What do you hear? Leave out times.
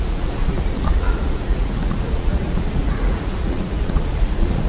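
Computer mouse clicking: a string of short, sharp clicks at irregular intervals, some in quick pairs, over a faint steady background hum.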